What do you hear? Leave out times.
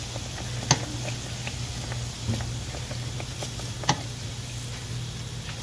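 Plantain slices frying in shallow hot oil, a faint steady sizzle, broken by three sharp clicks of metal tongs against the pan.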